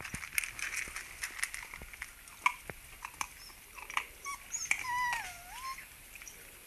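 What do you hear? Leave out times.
Puppies eating dry kibble from a metal tray.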